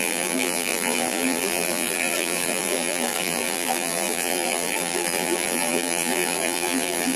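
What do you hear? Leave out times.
Shallow stream flowing and trickling steadily over stones, with a few soft clicks now and then.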